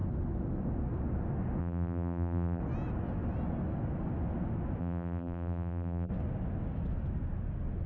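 Steady low rumble of the Airbus A340-300's jet engines heard inside the cabin while taxiing. A few faint high chirps come through about three seconds in.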